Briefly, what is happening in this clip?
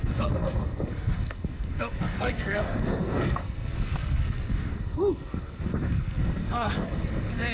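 Wind rushing over the microphone while skiing downhill, with skis sliding over fresh snow.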